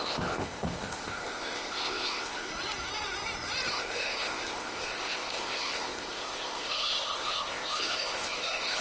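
Axial SCX10 crawler's brushed 21-turn Traxxas motor and gears whining thinly as it drives slowly through snow, the pitch wavering up and down with the throttle. There is a sharp knock about half a second in.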